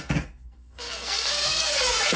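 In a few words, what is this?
power tool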